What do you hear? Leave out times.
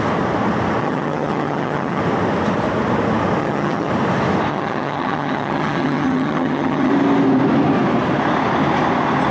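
Steady, loud rumble of heavy vehicle noise.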